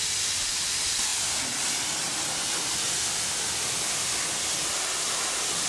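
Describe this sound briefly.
High-pressure car-wash lance spraying a steady jet of water onto an alloy wheel, a loud even hiss: rinsing off the wheel-cleaner gel.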